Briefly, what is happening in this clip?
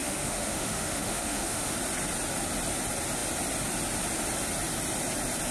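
Water pouring over a concrete river weir's spillway: a steady, even rush of falling water.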